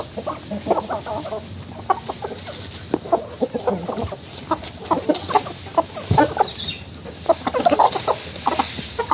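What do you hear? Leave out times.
A flock of chickens, hens and roosters, clucking in many short overlapping calls throughout as they forage, with a few sharp clicks here and there.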